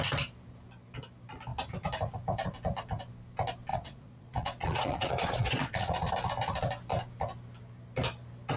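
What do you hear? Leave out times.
Typing on a computer keyboard: quick runs of keystrokes in several bursts, with short pauses between them.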